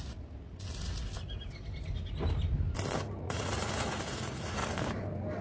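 Electric arc welding on a steel tube frame: the arc's crackling hiss comes in three runs, the longest about a second and a half, with short breaks between them.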